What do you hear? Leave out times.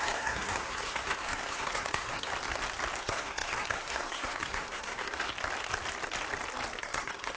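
Theatre audience applauding steadily.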